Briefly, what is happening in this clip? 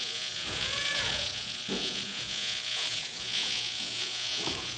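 Steady buzzing hiss of background noise, with faint children's voices rising and falling now and then.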